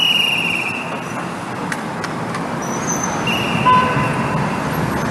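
City street traffic noise, steady, with two short high-pitched beeps: one near the start and one about three and a half seconds in.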